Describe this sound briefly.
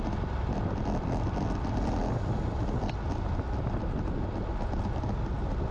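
Steady wind rumble on an action camera's microphone as a road bicycle is ridden at speed.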